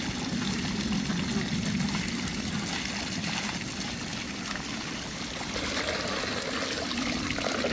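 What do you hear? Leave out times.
Steady trickling of flowing water.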